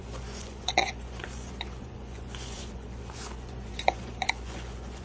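A few faint crinkles and small clicks from hands working a wreath and its bow fastened with pipe cleaners: one about a second in and a cluster a little after the middle. A steady low hum runs underneath.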